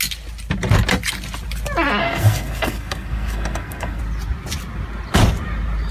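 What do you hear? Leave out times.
Car keys jangling with a string of small clicks and knocks as a person climbs out of a 1997 Honda Accord. Two sharp clunks from the door.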